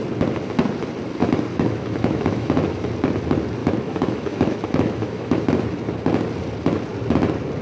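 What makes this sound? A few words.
fireworks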